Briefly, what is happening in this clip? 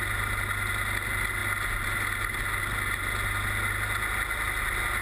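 Quarter midget race car's small single-cylinder engine running hard and steady around an oval, heard from on board the car, with constant loud engine and air noise and no big changes in pitch.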